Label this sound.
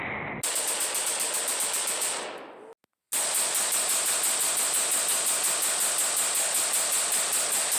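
rifle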